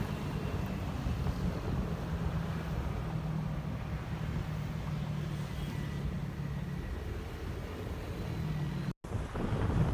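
Motorcycle taxi under way, its engine a steady drone under wind blowing on the microphone. After a sudden cut near the end, louder, more uneven traffic noise from a jam of cars and motorbikes.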